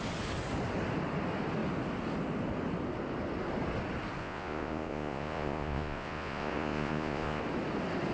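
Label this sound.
river rapids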